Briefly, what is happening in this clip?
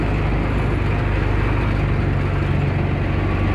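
Diesel engine of a Universal 651 tractor running steadily while driving, heard from inside the cab. The engine note changes a couple of times.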